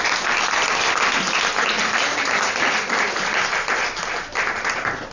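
Small audience applauding, with one pair of hands clapping close by; the applause dies away near the end.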